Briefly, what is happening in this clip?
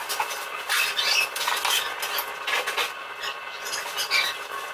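Scattered light metallic clinks and taps from small stainless-steel handrail fittings being handled.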